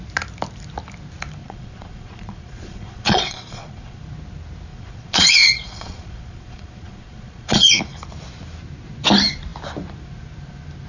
Sound effects > Animals
Small Dog wheezing & coughing
Small dog wheezing, coughing, licking and breathing. 15-year old Chihuahua/Poodle mix.
animal, bark, cough, coughing, dog, licking, pet, wheezing